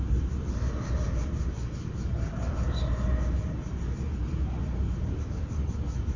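Coloured pencil scratching on paper in quick back-and-forth shading strokes, a steady even rhythm.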